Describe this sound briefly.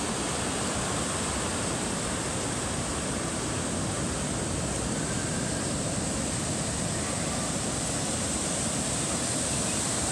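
Sea surf breaking and washing up a sandy beach: a steady rushing noise.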